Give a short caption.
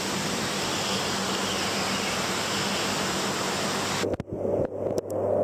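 Steady rush of water flowing through coral holding tanks, with a steady low pump hum.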